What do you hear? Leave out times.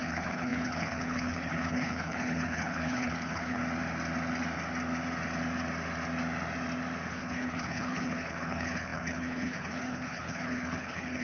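Tractor's diesel engine running steadily as it pulls a stubble shaver through sugarcane stubble.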